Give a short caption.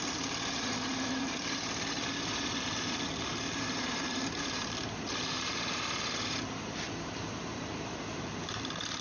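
Wood lathe running with a steady motor hum while a bowl gouge makes light finishing cuts across the inside bottom of a spinning pear-wood bowl to clean up tear-out. The hiss of the cut starts and stops several times.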